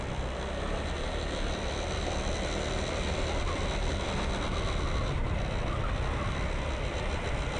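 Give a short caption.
Honda Vario 150 scooter being ridden along a road: its engine runs under a steady, heavy low rumble of wind and road noise, with a thin steady high tone above it.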